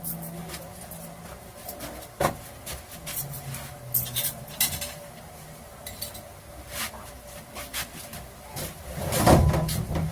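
Scattered knocks and clinks of objects being handled, with a sharp knock about two and a half seconds in, over a low steady hum. A louder low rumble swells and fades near the end.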